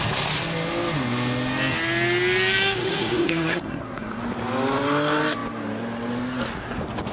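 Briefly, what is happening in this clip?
Car engine accelerating hard.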